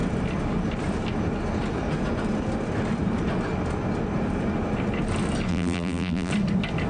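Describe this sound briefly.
A 1947 PCC streetcar running along the rails: a steady hum of motor and wheels on track.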